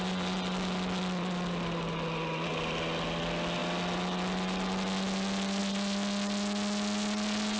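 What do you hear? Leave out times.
Motorcycle engine running at a steady cruising speed, heard loudly from on the bike.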